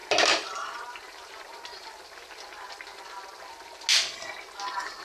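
Chicken afritada simmering in a pan with a faint bubbling hiss, broken by a sharp clink about half a second in and another about four seconds in.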